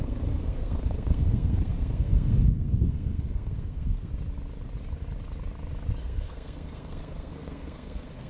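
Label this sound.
boat engine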